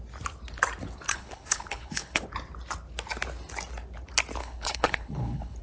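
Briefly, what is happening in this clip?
English bulldog chewing a treat: irregular soft clicks and smacks of its mouth, over a faint low hum.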